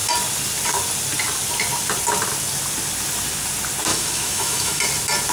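Chana-cashew pakodas sizzling in hot oil in a steel kadai, fried to golden brown, as a perforated steel skimmer scoops them out. A few sharp clinks of the skimmer against the pan, shortly after the start, at about four seconds, and twice near the end.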